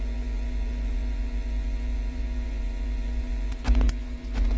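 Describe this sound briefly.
Steady electrical mains hum from the microphone and PA system.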